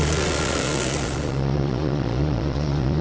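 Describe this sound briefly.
Tractor engine running at a steady speed during barn scraping.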